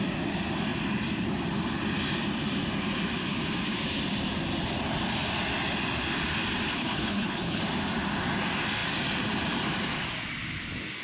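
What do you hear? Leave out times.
Boeing 737-800's two CFM56-7B turbofan engines running at taxi power as the jet taxis by: a steady jet whine over a broad rush.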